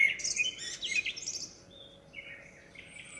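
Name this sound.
songbird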